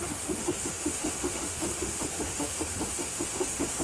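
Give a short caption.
Mason Bogie 0-6-4T steam locomotive under way, heard from its cab: a steady rhythm of exhaust beats over a constant hiss.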